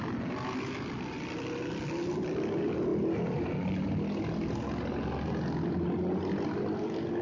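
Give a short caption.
Several small motorcycles and scooters passing close by, their engines repeatedly rising in pitch as they accelerate.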